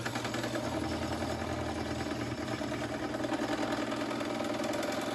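Benchtop drill press motor running under load, drilling out the centre hole of a steel hole-saw seal driver; a steady hum with a rough, chattering cutting noise, cutting off sharply near the end.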